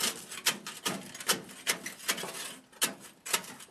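Grill scraper scraping black crunchy charred residue along the drain trough of a Holland Grill, in quick repeated rasping strokes, about two or three a second.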